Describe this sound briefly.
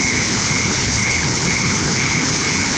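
Steady loud din of a working stone crusher plant and a JCB 530-70 telehandler's diesel engine as it loads crushed stone into a tipper truck.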